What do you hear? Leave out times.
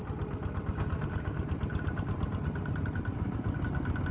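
Single-cylinder diesel engine of a two-wheel walking tractor (power tiller) chugging steadily as it hauls a loaded rice trailer through mud, with a rapid, even firing beat.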